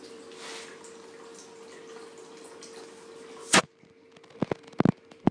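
Running tap water hissing steadily over a faint steady hum, cut off by a sharp click about three and a half seconds in; a few light clicks follow.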